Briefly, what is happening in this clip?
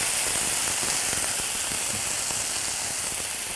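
Marinated chicken skewers sizzling on a hot stovetop grill.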